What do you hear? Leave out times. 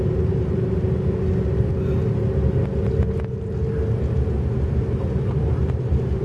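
Steady road and engine rumble of a car heard from inside the moving vehicle, with a steady hum running through it.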